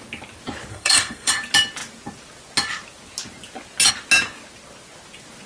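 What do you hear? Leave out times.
Metal spoons clinking and scraping against soup plates during eating.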